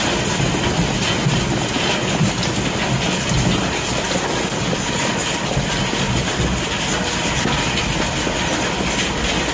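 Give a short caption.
Steady rain falling on a garden and patio, an even hiss, with a few sharper ticks of single drops spread through it.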